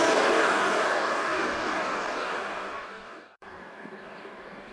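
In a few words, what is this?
steam train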